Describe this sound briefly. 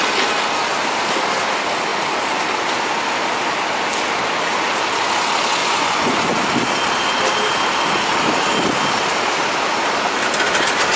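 Steady city street traffic noise: a continuous wash of passing vehicles, with no single event standing out.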